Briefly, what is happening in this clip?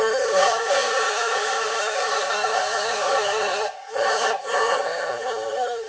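Steam whistle on locomotive steam, sounding a chord of several notes at once.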